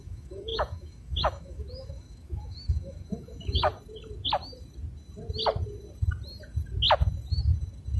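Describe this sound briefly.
Female quail calling.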